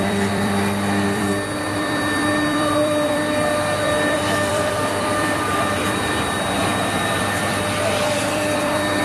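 CNC router spindle running at speed while its cutter mills a block of foam: a steady whine of several held tones over a hiss of cutting. Two of the lower tones drop out about a second in.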